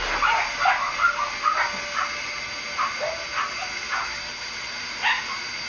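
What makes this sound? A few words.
dog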